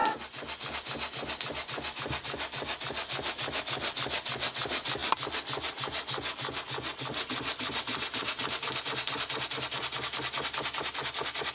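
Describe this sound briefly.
Small homemade single-cylinder horizontal steam engine running on steam, its exhaust puffing in a rapid, even beat as the flywheel spins.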